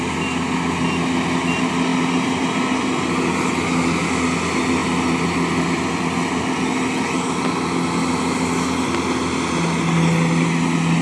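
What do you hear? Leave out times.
Tracked rice combine harvester's diesel engine running steadily under load.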